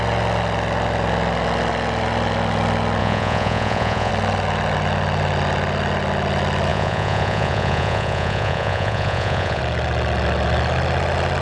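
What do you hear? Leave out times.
Diesel pulling-tractor engines running hard under load while dragging a pull sled.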